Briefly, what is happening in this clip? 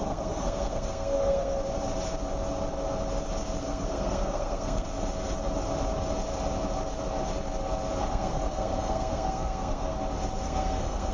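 Cabin noise of a Neoplan AN440LF low-floor transit bus under way: a steady drone and road rumble with a held whine of several tones that barely changes.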